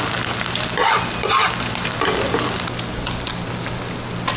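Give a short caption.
Beaten egg sizzling in a hot griddle pan while a giant rolled omelette cooks, with plastic spatulas and a spoon scraping and tapping the pan.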